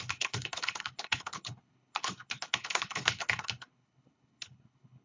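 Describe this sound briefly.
Typing on a computer keyboard.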